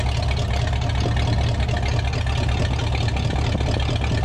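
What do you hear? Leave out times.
1982 Ford Bronco's 302 V8 idling steadily through true dual glasspack exhausts, with a loud, deep exhaust note.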